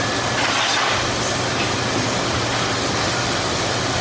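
Scallops searing in a hot nonstick pan on a gas burner, with the range hood fan running, give a steady low hiss. About a second in comes one short, louder sliding rush as another set of tongs is fetched.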